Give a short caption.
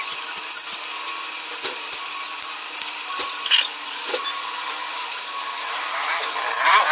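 Wire mesh of a cage trap clinking and rattling as it is handled and worked with pliers: irregular sharp metallic clicks.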